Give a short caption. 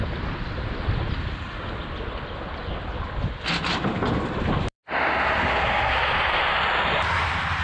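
Wind rushing over the microphone of a camera riding on a bicycle, with the rumble of tyres on an asphalt cycle path.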